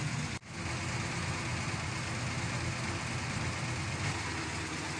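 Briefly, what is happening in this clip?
A 1940 Dodge 3-ton truck's flathead six-cylinder engine ticking over at idle with a steady rumble.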